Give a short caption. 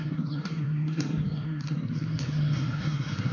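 Metal spoon stirring coffee in a ceramic mug, with light clinks against the mug every now and then, over a steady low hum.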